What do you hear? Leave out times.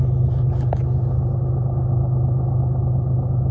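Steady low engine drone that holds an even level throughout, with a few faint short high chirps or clicks over it.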